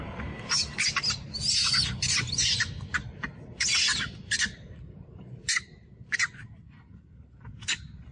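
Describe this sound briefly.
A macaque screaming in distress during a fight with another macaque.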